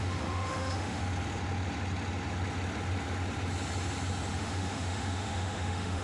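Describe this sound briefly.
Diesel engine of a GEK-class diesel-electric locomotive running steadily at close range: a deep, even hum with a steady higher tone over it.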